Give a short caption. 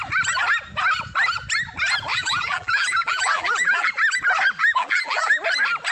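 A pack of dogs barking and yapping at once, the barks overlapping without a break, as they hold a large lizard at bay.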